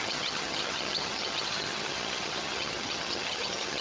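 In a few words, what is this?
swallow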